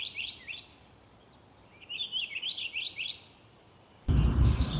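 Purple finch singing faintly: two short phrases of quick, rich warbling notes, the second about two seconds after the first. Near the end the background turns louder and another songbird starts up with higher, repeated phrases.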